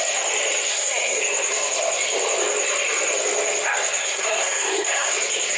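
Steady high-pitched insect chirring, with one short sharp sound about four seconds in.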